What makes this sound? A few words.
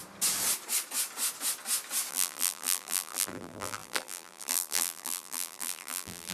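cloth wiping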